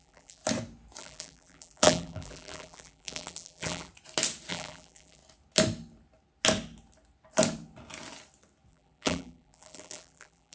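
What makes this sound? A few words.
slime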